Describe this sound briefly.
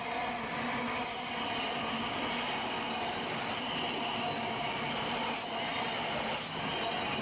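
Class 700 electric multiple unit running through at speed close by: a dense rumble with a steady high whine and sharp clacks from the wheels over rail joints.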